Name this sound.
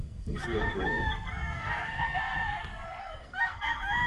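rooster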